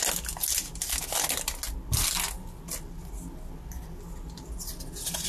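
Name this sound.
booster pack wrapper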